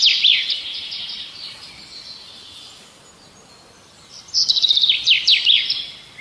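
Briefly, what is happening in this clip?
A songbird singing.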